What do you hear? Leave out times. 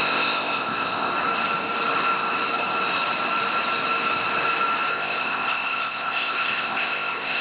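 Jet engine idling: a steady rushing noise with several high, unchanging whine tones.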